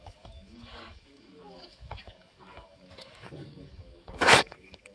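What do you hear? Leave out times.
Five-week-old German Shepherd puppies playing rough, with many short growls and whines.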